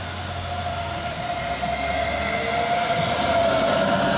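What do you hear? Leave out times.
Electric S-Bahn multiple unit approaching and running past along the platform, growing steadily louder.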